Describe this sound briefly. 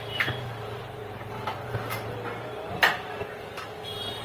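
A mesh high-back office chair's tilt mechanism clicking and knocking as the seat rocks back and forth under a sitter: about five sharp clicks, spaced unevenly.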